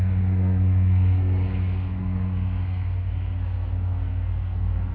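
Airbus A350-900's Rolls-Royce Trent XWB engines at taxi idle, a steady rumble and hiss, over a low steady hum whose upper tone weakens about halfway through.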